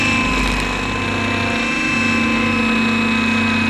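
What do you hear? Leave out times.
RC model helicopter's motor running steadily, loud and close through its onboard camera.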